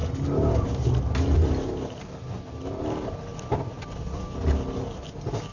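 The 5.5-litre twin-turbo V8 of a Mercedes-AMG GLS 63, heard from inside the cabin while the SUV is driven sideways with stability control off. It is loudest in the first two seconds, then quieter, with a couple of brief swells.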